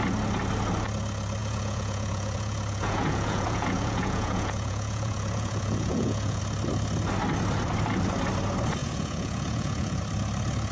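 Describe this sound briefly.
Heavy-vehicle engine sound running steadily.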